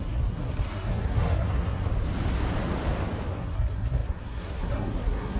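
Small waves washing onto a sandy beach, with wind buffeting the microphone; the surf swells a little about halfway through.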